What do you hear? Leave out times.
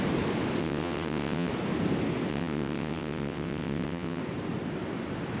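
Sea surf breaking over a rocky shore.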